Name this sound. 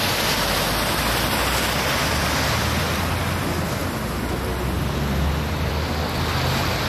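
sea waves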